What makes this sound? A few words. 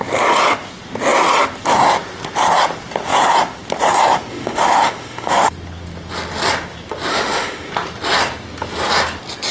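rasp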